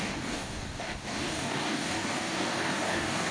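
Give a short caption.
Touchless automatic car wash gantry running.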